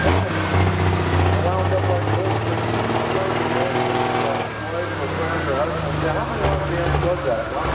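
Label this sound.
tractor engine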